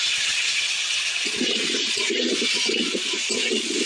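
Potato wedges sizzling in hot mustard oil in a karai (wok). From about one and a half seconds in, a metal spatula scrapes and clicks against the pan as the wedges are turned.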